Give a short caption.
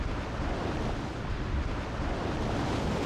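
Ocean surf breaking and washing up the beach, with wind buffeting the microphone.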